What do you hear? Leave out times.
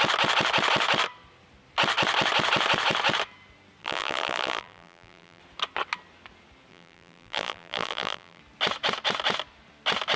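EPeS M4-style airsoft electric gun (AEG) firing on full auto in about ten bursts of rapid shots.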